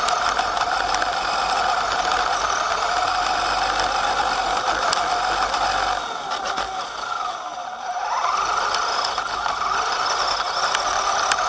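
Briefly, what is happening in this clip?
Axial Wraith RC truck's electric motor and two-speed gearbox, set in high gear, whining steadily at speed close to the onboard camera. The whine's pitch drops and climbs back as the truck slows and speeds up.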